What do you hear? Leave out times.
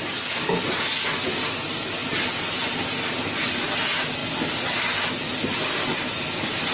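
Numatic Henry cylinder vacuum cleaner running steadily with its suction hiss as the nozzle works the carpet.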